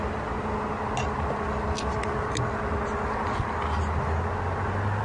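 Steady outdoor background hiss with a faint low hum. There are a few faint clicks about one and a half seconds in, and a low steady drone comes in near the end.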